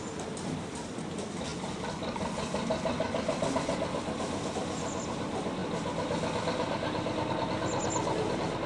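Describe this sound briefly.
Working narrowboat's diesel engine running steadily at slow revs with an even beat as the boat moves along the canal.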